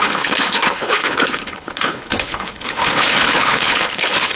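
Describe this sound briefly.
Plastic zip-top bag crinkling and rustling in irregular crackles as it is handled, held open and pressed shut.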